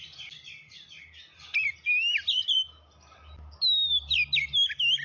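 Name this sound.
magpie-robin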